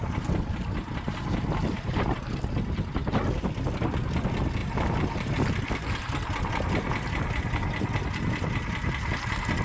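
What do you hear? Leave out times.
Outrigger boat's engine running steadily.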